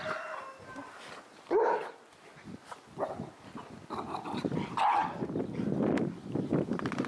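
Dogs at play: two short barks, about one and a half and four and a half seconds in, the first the louder, with scuffling and pawing on the dirt between.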